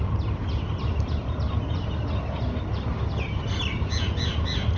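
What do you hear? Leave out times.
Diesel locomotive of a loaded oil-tanker freight train approaching slowly, its engine a low steady rumble, while birds chirp repeatedly over it.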